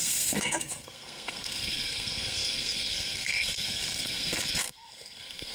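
A few knocks and rustles from someone clambering about inside an old car wreck, with a sharp knock about half a second in and a louder one about four and a half seconds in, over a faint steady high hiss of outdoor ambience.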